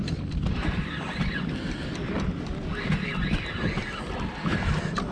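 Wind buffeting the microphone and water slapping against a kayak hull, with scattered light clicks and knocks throughout.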